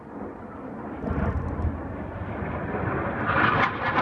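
Jet noise of an F/A-18 Hornet passing overhead, growing steadily louder as the jet comes closer and loudest near the end.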